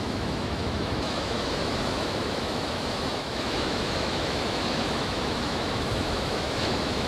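Butter sizzling as it melts in a hot cast-iron skillet on a gas camp stove: a steady hiss throughout.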